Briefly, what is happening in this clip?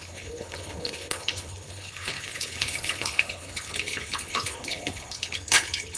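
Hot oil sizzling and crackling as battered food deep-fries in an aluminium pot.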